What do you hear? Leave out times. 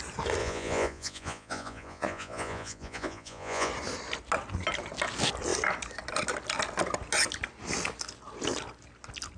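Several people eating a meal: chewing and biting, with spoons and chopsticks clicking against ceramic bowls and plates in many short, irregular taps.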